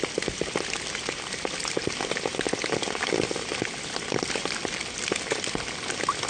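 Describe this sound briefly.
Steady rain, with close individual drops heard as dense, irregular pattering clicks over an even hiss.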